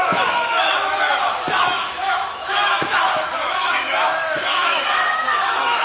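Wrestling crowd shouting and yelling, many voices overlapping, with four or five short, dull thuds scattered through.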